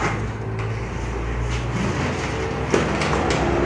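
Soft handling sounds of damp handmade paper being hung on a line with wooden clothespins, with a few light clicks, the sharpest about three seconds in, over a steady low room hum.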